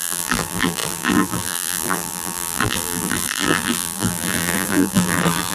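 Scattered light clicks and scrapes of a small flathead screwdriver bit prying at the plastic screw-hole covers on the back of a steering wheel, with the sharpest clicks about half a second, three and a half seconds and five seconds in.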